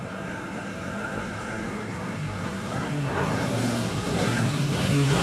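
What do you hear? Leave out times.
KXD 125 cc ATV's single-cylinder four-stroke engine revving and pulling through its gears as the quad drives by, its pitch rising and dropping with throttle and gear changes.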